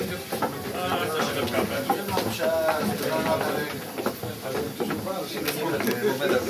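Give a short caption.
Footsteps of several people walking down wooden stairs, many uneven knocks, with indistinct chatter from the group.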